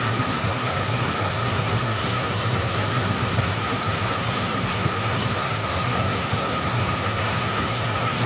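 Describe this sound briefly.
Small forest waterfall swollen by heavy rain: muddy floodwater pouring over rock ledges and churning into the pool below, a steady rushing of water.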